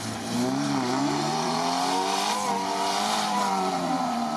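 Off-road 4x4 engines revving hard and unevenly in deep mud, their pitch rising and falling over and over. More than one engine is running at once.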